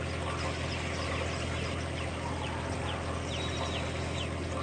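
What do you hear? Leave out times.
Hand rubbing and tossing dry wheat flour in a steel bowl: a soft, steady rustling with a few faint ticks, over a constant low hum.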